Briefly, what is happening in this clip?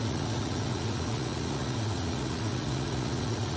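Zlín Z 42 light aircraft's six-cylinder Avia M 137 piston engine and propeller running steadily in flight, a loud low drone that holds one pitch throughout.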